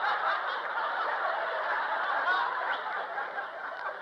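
Studio audience laughing at a punchline, one long wave of laughter that eases slightly toward the end, heard on an old radio broadcast recording with dull, muffled treble.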